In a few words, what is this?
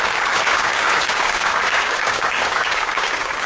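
applause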